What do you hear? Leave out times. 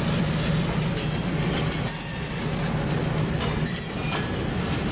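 Diesel-hauled freight train moving on the rails: a steady low locomotive engine drone over the rumble of rolling cars.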